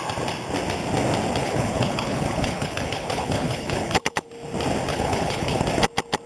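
Many paintball markers firing in a dense, continuous rapid crackle. A marker close by fires two quick strings of sharp shots, a little after three and a half seconds in and again near the end.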